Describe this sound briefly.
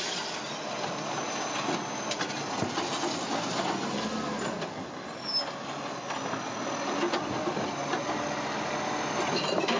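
Side-loading recycling truck working a street of wheelie bins: the engine revs up and falls back as the hydraulic lifting arm raises, tips and lowers each bin, with a steady high hydraulic whine.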